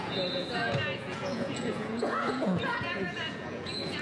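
Voices talking in a large echoing sports hall, with two dull knocks from the indoor field hockey play on the hard arena floor, one about a second in and another near three seconds.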